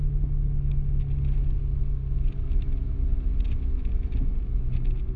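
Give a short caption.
Volkswagen Golf R's turbocharged four-cylinder heard from inside the cabin at track speed, under heavy low road and tyre rumble.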